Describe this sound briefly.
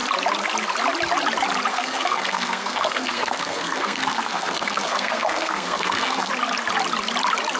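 Water trickling and babbling steadily, like a small stream, as a continuous bed of sound.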